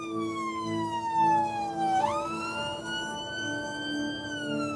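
Ambulance siren wailing over a steady low hum. Its pitch falls slowly, jumps back up about two seconds in, climbs gently, then falls again near the end.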